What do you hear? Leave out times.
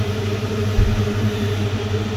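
Electric oven's fan and element running with the door open, a steady low hum.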